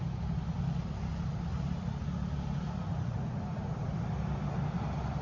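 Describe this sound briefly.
Steady low outdoor rumble with a faint hiss above it and no distinct events.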